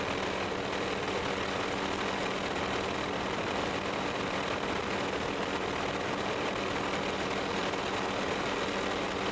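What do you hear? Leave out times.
Helicopter engine and rotor noise heard from inside the cabin: a steady drone with a thin high whine running through it.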